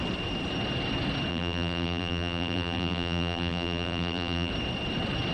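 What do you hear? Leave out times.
Sound-designed giant-monster roar for Cthulhu: a long, loud, harsh noise held steady, with a constant high-pitched whine running through it.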